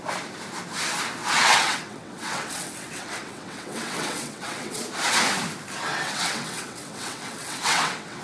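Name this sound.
painting strokes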